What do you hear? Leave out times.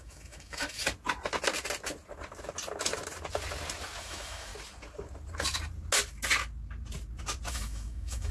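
A screwdriver and hands working on the plastic casing of a Daikin wall-mounted aircon indoor unit as its screws are taken out to free the drain pan: irregular light clicks and taps.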